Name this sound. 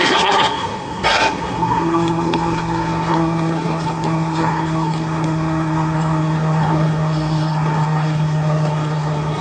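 horse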